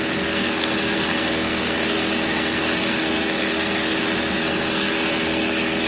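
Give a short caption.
A 1946 Stinson 108's Franklin six-cylinder engine and propeller droning steadily in flight, heard from inside the cabin. The power setting holds constant, with no rise or fall in pitch.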